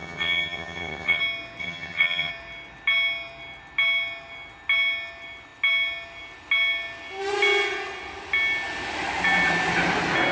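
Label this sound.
train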